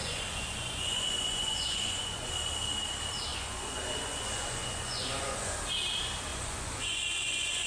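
High-pitched background animal calls: a steady thin tone, crossed by a short falling whistle about every second and a half, then a louder, buzzier high call near the end.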